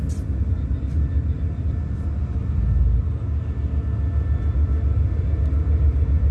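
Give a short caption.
Diesel locomotive approaching, its low engine rumble growing steadily louder as it nears.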